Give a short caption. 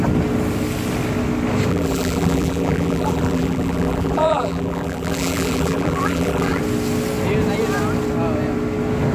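Towing motorboat's engine running steadily under a rush of wind and water spray on the phone's microphone, with a few shouts from the riders.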